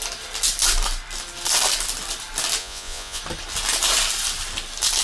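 Foil trading-card pack wrappers being torn open and crinkled by hand, with two louder rips about one and two seconds in.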